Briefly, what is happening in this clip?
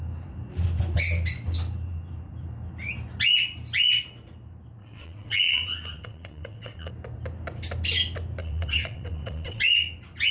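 Baby cockatiel calling.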